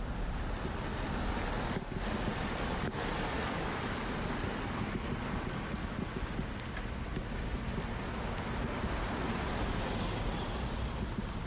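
Road traffic: a steady, continuous rumble of car and motor-vehicle engines and tyres, with two brief dips about one and a half and two and a half seconds in.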